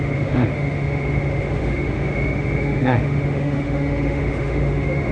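Steady machine hum with a constant high-pitched whine over it, with two faint brief sounds, about half a second in and about halfway through.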